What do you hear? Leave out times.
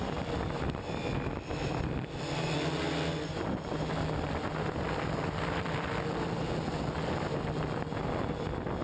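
MikroKopter hexacopter's six electric motors and propellers running in flight: a steady buzzing drone that shifts a little in pitch as the craft manoeuvres, with wind noise on the microphone.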